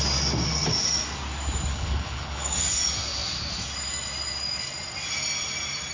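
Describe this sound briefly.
An Amagi Railway AR400 diesel railcar rolls past at low speed and moves away, its engine a low hum under a high-pitched squeal from the wheels.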